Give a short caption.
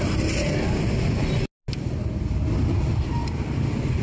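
Busy street ambience: a steady low rumble of road traffic, with a few faint clicks.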